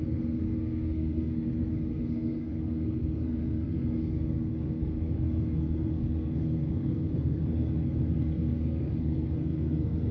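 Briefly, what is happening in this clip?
Cabin noise inside a Boeing 737 MAX in flight: the steady rumble of its CFM LEAP-1B engines and the airflow, with a low hum of a few steady tones throughout.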